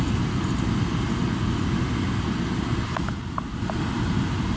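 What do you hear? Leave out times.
Car driving, heard from inside the cabin: a steady low rumble of engine and road noise.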